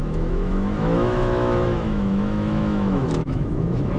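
Tuned Infiniti G37S's 3.7-litre VQ37 V6 pulling hard under acceleration, heard from inside the cabin, its pitch climbing. There is a brief break about three and a half seconds in as it shifts up, and then it climbs again.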